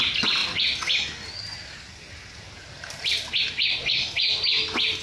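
A bird calling in a series of short, high, evenly repeated notes, about three a second, in two bouts with a pause of about two seconds between them.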